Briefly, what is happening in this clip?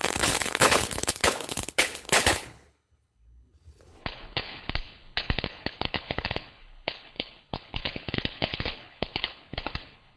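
A fan-shaped bundle of small firecracker tubes going off in a dense, rapid string of sharp cracks and pops.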